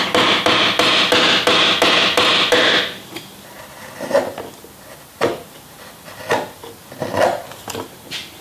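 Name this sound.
chisel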